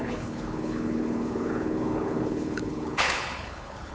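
A steady low hum of several even pitches that cuts off suddenly a little after three seconds, where a single short, sharp noise sounds and fades.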